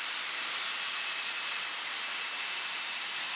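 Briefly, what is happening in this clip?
Engines of a three-pod VTOL fixed-wing jet model running as it hovers: a steady, loud hiss with a thin high whistle held over it.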